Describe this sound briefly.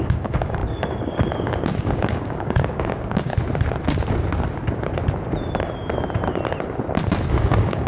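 Fireworks display: a dense, continuous run of sharp bangs from bursting shells over a steady crackle, with a few short falling whistles.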